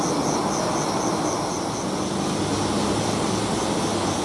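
Passenger coaches of a departing train rolling slowly past, a low steady rumble. Over it an insect, a cricket by its sound, chirps in a high pulsing trill.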